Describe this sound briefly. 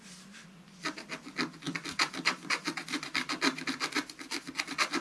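Wooden stylus scratching quick, short strokes into the black coating of a scratch-art paper sheet, a rapid dry scraping that comes in bouts with a few brief pauses.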